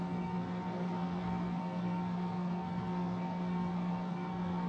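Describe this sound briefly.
Steady electrical hum of a standing Shinano Railway 115-series electric train's onboard auxiliary equipment: a constant low hum with several fixed higher tones, unchanging in pitch or level.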